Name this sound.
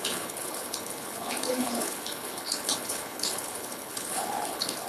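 rain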